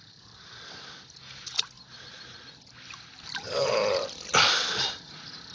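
Water splashing as a large sturgeon is hauled up against the side of a boat, with one loud splash about three-quarters of the way through, just after a brief strained grunt of effort.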